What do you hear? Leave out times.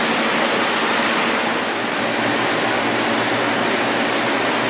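Steady rush of water pouring from inflow pipes into sea turtle rehabilitation tanks, with the tanks' circulation plumbing running.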